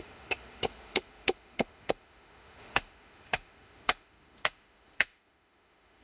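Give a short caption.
Small axe chopping into a green wooden stake laid against a log, carving out a notch.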